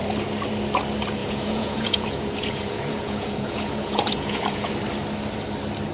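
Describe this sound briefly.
Steady drone of a boat engine over the wash of calm sea water, with a few short sharp clicks.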